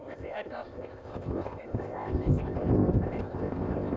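Wind buffeting the microphone on the open deck of a moving lake passenger boat, over the boat's steady running noise, growing louder about two seconds in.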